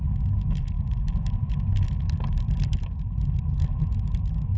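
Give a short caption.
Wind rushing over a bike-mounted action camera's microphone while riding at race speed, a steady loud low rumble with road and tyre noise, a faint steady high tone underneath and scattered light ticks.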